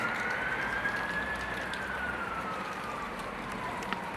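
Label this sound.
siren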